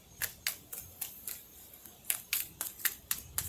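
Tarot cards being handled and shuffled: soft, irregular clicks and snaps of the cards, about a dozen over a few seconds, over a faint low rumble.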